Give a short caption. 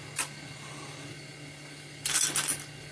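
Chocolate chips rattling and clicking in a paper cupcake liner as they are picked out by hand, with paper rustling, in several short bursts. A low steady hum runs underneath.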